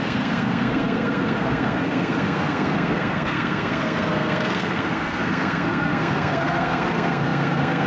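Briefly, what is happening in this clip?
Small go-kart engines running steadily as karts circle the track, a continuous drone whose pitch drifts a little as the karts pass.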